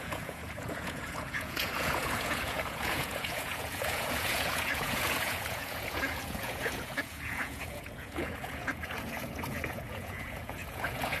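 Flock of mallard ducks on the water, with scattered quacks and small splashes as they paddle and jostle.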